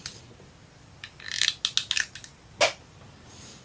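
A few faint, sharp clicks and taps from handling a hot glue gun, most of them bunched between about one and two and a half seconds in.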